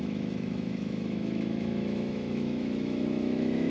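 Ducati Panigale V4R's 998 cc V4 engine running in second gear at low revs, then rising in pitch as the bike accelerates about two and a half seconds in.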